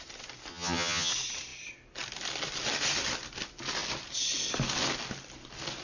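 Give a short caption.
A cardboard shoebox being opened and the crinkly brown packing paper inside rustled and pulled back, in three separate bursts with a couple of light knocks from the box.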